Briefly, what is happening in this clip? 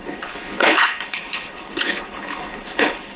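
A metal wrench clicking and knocking against the valve-cover bolts of a small four-stroke outboard as they are worked loose. There are a few sharp clicks.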